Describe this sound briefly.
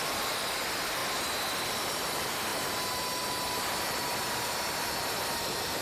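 Zip-line trolley running fast down a steel cable, with wind rushing over the head-mounted microphone.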